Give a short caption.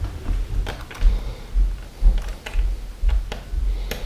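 Footsteps walking on a wooden floor.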